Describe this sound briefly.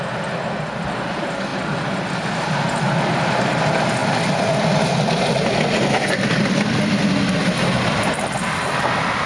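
ČKD Tatra trams running on street track: wheels rumbling on the rails.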